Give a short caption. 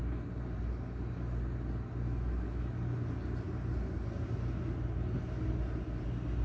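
Steady low background rumble, even throughout.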